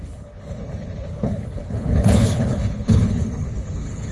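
Heavy diesel engine running steadily, with three loud metal clanks in the middle of the stretch, the second the loudest. The clanks come as a steel boat-shaped load is lowered by an excavator into a steel dump-truck bed.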